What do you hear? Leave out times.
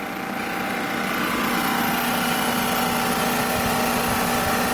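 Refrigerant recovery machine running steadily, its compressor pulling the air conditioner's refrigerant circuit down into a vacuum.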